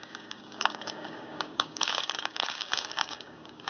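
Small plastic bags of diamond-painting drills, joined on a labelled paper strip, crinkling quietly as they are handled, with scattered light clicks and a louder crinkle near the end.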